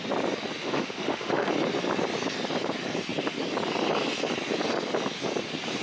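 BAE Jetstream 32's twin Garrett TPE331 turboprop engines running as the airliner moves along the runway, a steady, fluctuating drone.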